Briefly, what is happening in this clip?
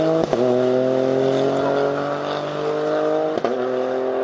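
Rally cars at full throttle. First a car accelerates hard up through the gears.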